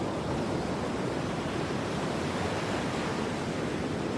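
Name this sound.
ocean waves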